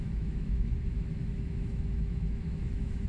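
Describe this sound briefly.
Cabin sound of a jet airliner taxiing: a steady low rumble of engines and wheels with a constant hum.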